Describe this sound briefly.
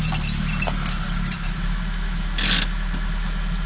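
Mitsubishi pickup truck's engine running steadily.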